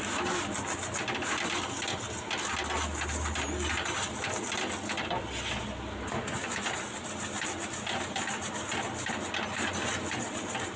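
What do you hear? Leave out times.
Irregular clicking and tapping of metal kitchen tongs as a roti is handled on a tawa over a gas stove.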